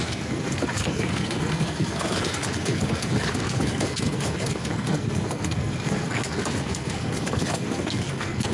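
Sea water lapping and splashing around wooden outrigger fishing canoes, with wind on the microphone and scattered small knocks and splashes throughout.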